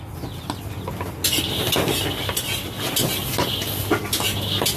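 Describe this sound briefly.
Cleaver chopping hard brown blocks on a round wooden chopping block: irregular sharp knocks, several of them loud.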